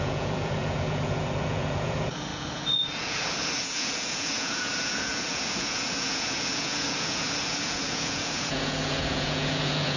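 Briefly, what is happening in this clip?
Iveco X-Way tipper truck's diesel engine running steadily at idle or low revs across several cut shots.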